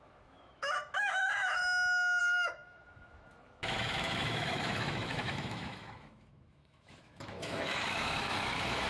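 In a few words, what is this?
metal shears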